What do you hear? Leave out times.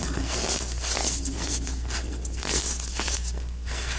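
Hands squeezing and crumbling clumps of compacted baking soda powder: continuous soft crunching and crackling, with a few louder crunches.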